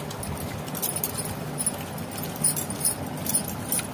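Eating by hand: rice and curry being mixed on a banana leaf, with irregular small wet clicks and smacks, a few sharper ones in the second half.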